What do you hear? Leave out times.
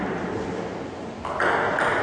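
Table tennis rally.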